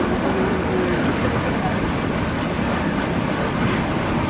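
Steady outdoor background noise, a low rumble and hiss with no distinct events, and a faint voice heard briefly.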